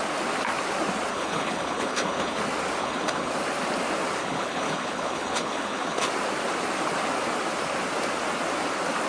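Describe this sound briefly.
Shallow rocky stream running steadily, with a few sharp clicks of stones knocking together as rocks are turned over by hand.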